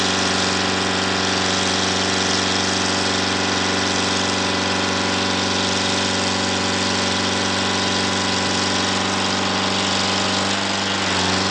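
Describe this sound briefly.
Detroit Diesel 4-71 two-stroke diesel of a Dynahoe 200-4 backhoe-loader running steadily while the backhoe digs out a stump.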